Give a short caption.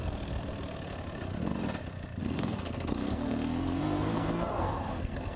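Gas Gas dirt bike engine revving up and down over and over as the throttle is opened and closed.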